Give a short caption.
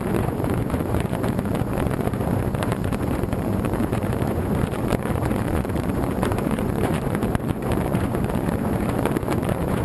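Radio-controlled model airplane's motor and propeller running at a steady hum in flight, heard from on board, with heavy wind rushing over the microphone.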